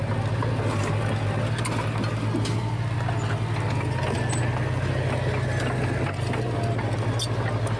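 Diesel engine of heavy earthmoving machinery running steadily, a deep drone with scattered light clicks and clanks over it.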